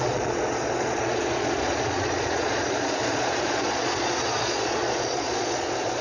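Steady rushing jet-engine noise of a Boeing 737 airliner landing and rolling out on the runway, with a faint low hum beneath.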